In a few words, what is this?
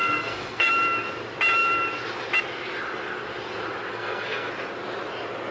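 level crossing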